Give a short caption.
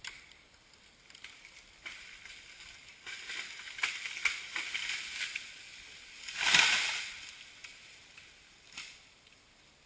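Winch-pulled oak tree coming down: scattered snaps and cracks.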